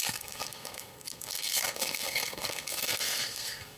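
A trading-card booster pack being torn open by hand, its wrapper crinkling and crackling in irregular bursts, loudest a little under two seconds in.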